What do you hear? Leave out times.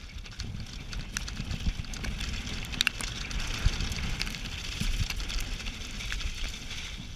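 Specialized Demo 7 downhill mountain bike descending loose rocky scree at speed: tyres crunching over gravel, with frequent irregular knocks and rattles as the bike hammers over rocks, heard close from the handlebars.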